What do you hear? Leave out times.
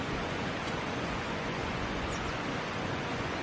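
Pressurised liquid-fuel camp stove burning under a stovetop moka pot: a steady rushing noise that starts suddenly just after the pot is set on the burner, while the coffee heats.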